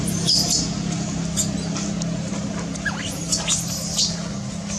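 Infant long-tailed macaque giving a series of short, very high-pitched distress squeaks, the loudest about half a second in, while its mother grips and handles it roughly.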